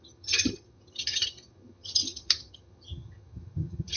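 Harley Evo cylinder head bolts clinking as they are handled and set down: a few short metallic clinks, with a low rustle of handling near the end.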